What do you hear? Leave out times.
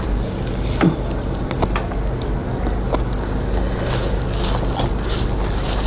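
Puffed rice and wet pea curry being mixed by hand on a steel plate, rustling and squishing. A few sharp clinks come from a steel spoon against the glass curry bowl and from the plate.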